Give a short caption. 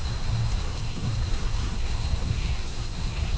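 Outdoor ambience.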